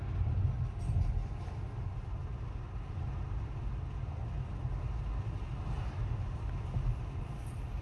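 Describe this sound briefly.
Steady low rumble of a moving car, road and engine noise, heard from inside its cabin.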